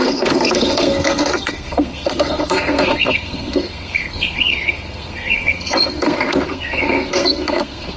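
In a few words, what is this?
lawn mower parts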